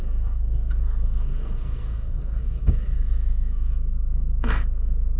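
Steady low rumble of a car heard from inside the cabin, with one short sharp noise about four and a half seconds in.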